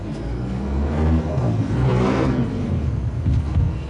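A motor vehicle passing by: a low engine rumble and road noise swell to a peak about two seconds in, then fade. There are a couple of short knocks near the end.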